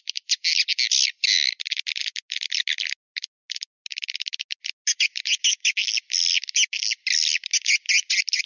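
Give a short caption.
Swiftlet call recording, the kind played from swiftlet-house speakers to lure swiftlets in: dense, high-pitched twittering chirps.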